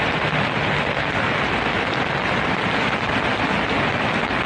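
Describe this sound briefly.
Heavy tropical rain pouring steadily, a dense even hiss of drops with no let-up.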